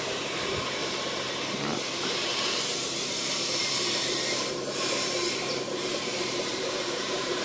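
Steady hiss of water circulating and aerating in guppy-farm tanks (water trickling in through the flow-through in-out plumbing and air lines bubbling), with a faint low hum underneath.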